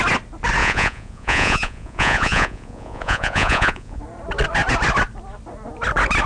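Chickens clucking and squawking in a run of short, rapid calls, thickest in the first few seconds and sparser after.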